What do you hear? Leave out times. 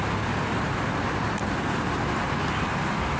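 Busy road traffic of motorcycles, scooters and cars passing close by: a steady road noise, with the engine hum of single vehicles swelling and fading as they go past.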